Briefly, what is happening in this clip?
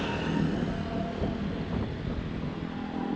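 Motorcycle engine running steadily at an even speed, with road and wind noise.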